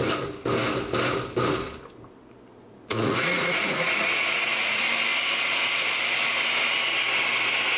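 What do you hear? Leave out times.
Glass-jar Oster blender chopping a smoothie of frozen blueberries and kale.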